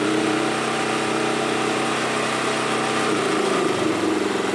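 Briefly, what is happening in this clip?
Gasoline portable generator engine running steadily under an electric heater load.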